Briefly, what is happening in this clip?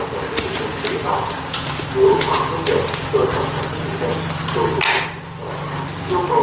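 Gear selector and shafts of a small three-speed reduction gearbox with a built-in hydraulic dump pump being worked by hand: about ten sharp metallic clicks and clunks at irregular intervals as it is shifted.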